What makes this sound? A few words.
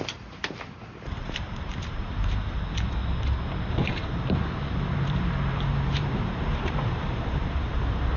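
car engine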